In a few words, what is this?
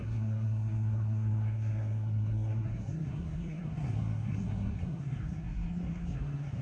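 car engine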